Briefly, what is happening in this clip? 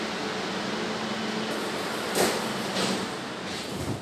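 Barcelona Metro Line 10 automatic train running into an underground station and braking to a stop.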